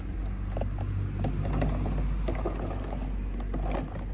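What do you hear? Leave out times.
A steady low machine hum with scattered light clicks.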